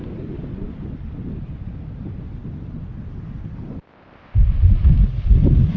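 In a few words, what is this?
wind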